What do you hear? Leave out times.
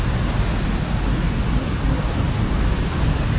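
Steady, loud rush of the Rhine Falls' whitewater, a dense unbroken noise with a heavy low rumble.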